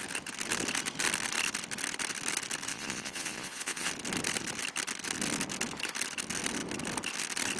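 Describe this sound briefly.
Kick scooter's wheels rolling along a paved path: a steady rumbling hiss.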